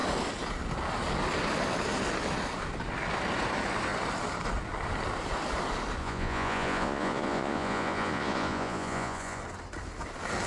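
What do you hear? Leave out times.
Skis scraping and carving over groomed piste snow at speed, with wind rushing over the microphone.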